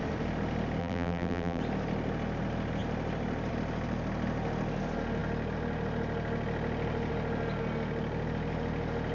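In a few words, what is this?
plastic wrap, tractor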